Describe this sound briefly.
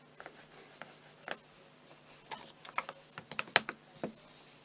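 Scattered light clicks and taps of a plastic work board and hands as flower paste is pressed and smoothed down on it.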